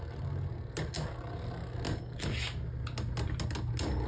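Plastic Beyblade spinning tops battling in a stadium: irregular sharp clacks as they collide, over a low steady hum.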